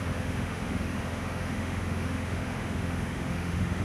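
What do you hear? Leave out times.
Klotok river boat's engine running at a steady low drone, with the hiss of water and air rushing past.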